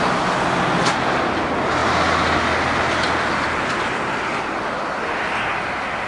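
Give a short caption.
Airbus A320 jet engines at takeoff thrust as the airliner accelerates down the runway: a continuous rushing jet noise with a low rumble beneath, swelling and easing gently.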